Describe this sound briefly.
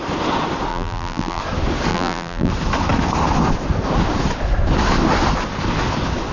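Skis sliding and scraping over snow through a run of turns, a rushing hiss that swells and fades with each turn, mixed with wind buffeting the microphone.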